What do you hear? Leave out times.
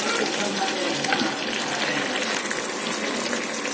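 Chicken chaap cooking in ghee in a kadai on low flame, a steady frying sizzle; the ghee has separated and risen to the top, a sign that the meat is cooked through.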